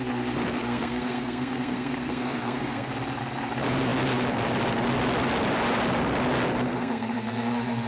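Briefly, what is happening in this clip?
Tarot 680Pro hexacopter's six motors and propellers droning steadily in flight, heard from a camera on the craft, the pitch wavering slightly. Wind rush swells over it in several gusts.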